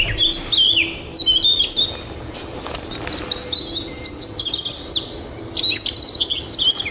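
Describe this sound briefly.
Songbirds chirping and singing, a dense run of quick high chirps and trills with several birds overlapping, pausing now and then.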